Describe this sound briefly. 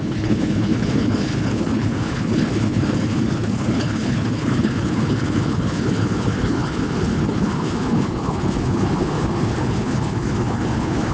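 Combine harvester running while cutting and threshing wheat.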